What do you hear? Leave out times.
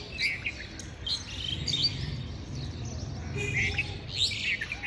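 Small birds chirping.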